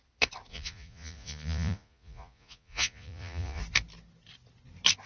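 Metal screwdriver tapping, prying and scraping at a car battery's plastic lid and terminal: a scattering of sharp, irregular clicks with a few low handling bumps between them.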